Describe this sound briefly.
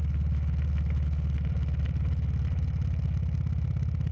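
Motorcycle engine running steadily while riding a gravel road, heard through an onboard camera, with a deep low rumble and some rattle from the rough surface.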